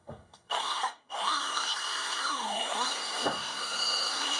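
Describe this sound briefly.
Cordless drill driving a screw through a large steel saw blade into the wooden workbench. A short burst comes first.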